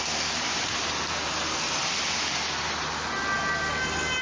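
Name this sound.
siren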